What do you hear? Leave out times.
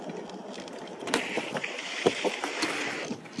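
BMX bike ridden on concrete.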